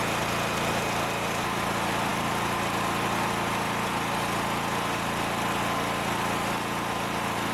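Generator engine running steadily.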